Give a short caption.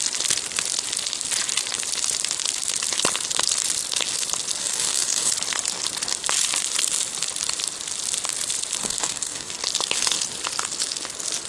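Steady, dense crackling and sizzling from a small wood campfire with a pan of food cooking on it.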